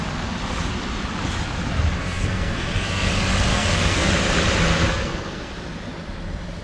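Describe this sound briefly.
Street traffic on a slushy road: vehicle engines running.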